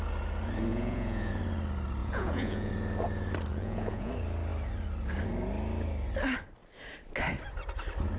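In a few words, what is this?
motorcycle engine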